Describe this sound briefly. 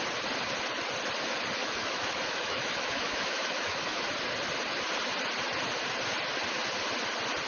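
Waterfall: water pouring steadily down a rock face, an even, unchanging noise with no rise or fall.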